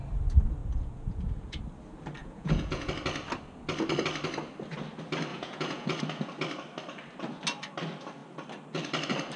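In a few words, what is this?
paintball marker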